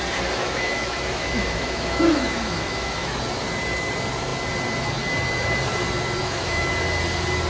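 Mondial Turbo Cycle 1100-watt corded stick vacuum cleaner running steadily with a high whine over its motor noise, vacuuming a tiled floor.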